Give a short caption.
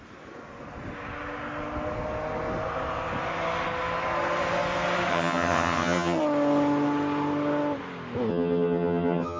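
Sports car engines at full throttle in a run of separate clips. First a car accelerates hard through the gears.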